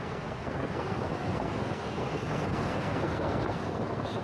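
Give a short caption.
City street traffic heard from within a flow of motor scooters and cars: engines running and tyres on the road.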